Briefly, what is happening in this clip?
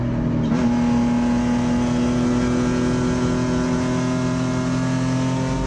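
Race car's V6 engine heard from inside the cockpit, running hard at high revs.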